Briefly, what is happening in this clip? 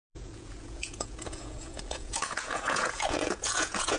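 Ice being bitten and crunched between the teeth close to the microphone.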